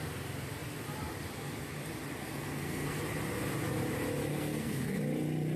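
A motor vehicle engine running, a steady low drone that grows louder and rises slightly in pitch about four and a half seconds in.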